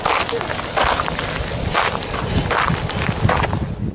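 Footsteps crunching on a gravel and dirt mountain trail while walking downhill, about five steps at an uneven pace.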